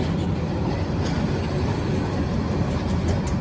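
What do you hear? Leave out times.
Bangladesh Railway intercity passenger coaches rolling past on the track: a steady low rumble of wheels on rail.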